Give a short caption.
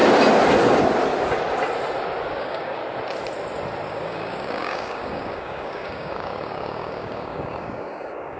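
Freight train of tank wagons rolling past close by: loud, steady wheel-and-rail noise.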